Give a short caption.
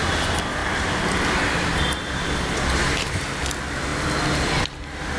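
Steady low rumble and roar of heavy engine and traffic noise, with a few sharp clicks and knocks scattered through it.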